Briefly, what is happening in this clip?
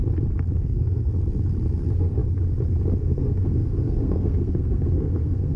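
Steady low rumble of a bicycle ride down a dirt track, picked up by a camera riding along: mostly wind buffeting the microphone, mixed with rough-surface rolling noise.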